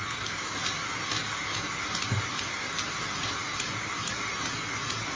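Shower spraying water, a steady even hiss.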